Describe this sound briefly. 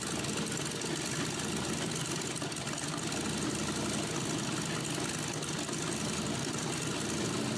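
Propeller aircraft engine idling steadily.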